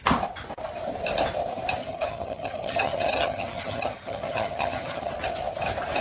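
Small upturned white cups being slid and shuffled around on a rubber floor mat: a steady scraping, with light clicks as the cups knock and are set down.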